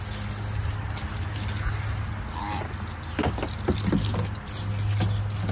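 Garden hose water spraying and splashing on a plastic tote lid and into grass, over a steady low hum. One sharp plastic knock about three seconds in, with a few smaller knocks after it, as the lid is set down.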